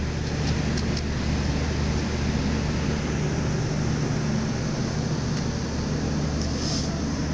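Steady hum and hiss of a running household machine, with a couple of faint clicks about a second in and a short brighter hiss near the end.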